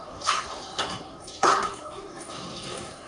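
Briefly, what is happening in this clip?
Stainless steel bowls and plates clinking and knocking as they are handled.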